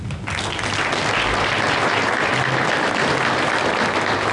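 Audience applauding at the end of a speech: dense clapping from many hands that starts about half a second in, swells within a second and then holds steady.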